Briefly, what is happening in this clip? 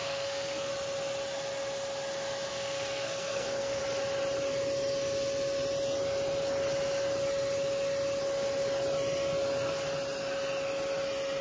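Hoover Commercial PortaPower canister vacuum running steadily, a loud rush of air with a constant motor whine.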